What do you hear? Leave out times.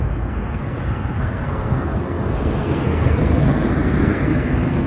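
Steady outdoor background rumble.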